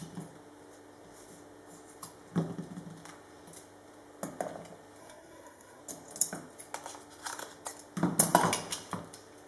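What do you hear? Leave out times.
Hand work at a metal-topped workbench: irregular taps, clicks and rustles as carbon fiber prepreg is handled, pressed and trimmed and tools are picked up and set down.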